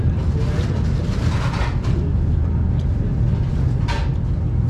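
Busy restaurant ambience: a steady low rumble with faint background chatter. Two short noisy bursts of eating sounds come about one and a half seconds in and about four seconds in.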